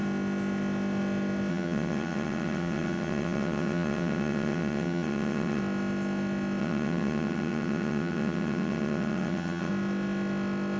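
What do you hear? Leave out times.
Airbus A330-300's Rolls-Royce Trent 700 turbofan engines heard inside the cabin during the climb after takeoff: a loud, steady drone with a strong low hum and many steady tones.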